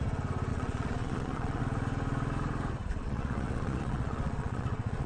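Royal Enfield Classic motorcycle's single-cylinder engine running steadily under way, its exhaust pulses even, with a brief dip in the engine note about three seconds in.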